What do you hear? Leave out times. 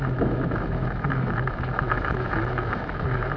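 Rain hitting a car's windshield as the car drives on a wet road, heard from inside the cabin, with steady engine and tyre noise underneath.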